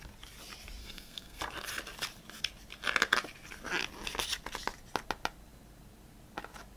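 Paper pages of a CD booklet being turned and handled: rustling with sharp little clicks and snaps, busiest in the middle and loudest about three seconds in, then a couple of light clicks near the end.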